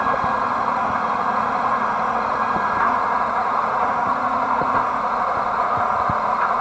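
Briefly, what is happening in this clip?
WMW UPW 63 two-roll thread rolling machine running with a steady mechanical hum and a high hiss.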